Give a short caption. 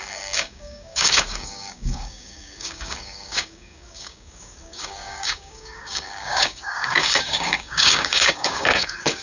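Scattered faint taps, clicks and rustles of a baby's hands on a plastic high-chair tray and a toy butterfly's plastic flower base.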